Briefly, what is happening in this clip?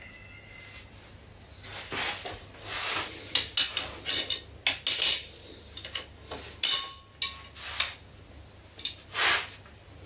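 Irregular metallic clicks and clinks of a socket wrench and extension working on steel cylinder-head bolts as they are tightened by angle on a freshly gasketed head.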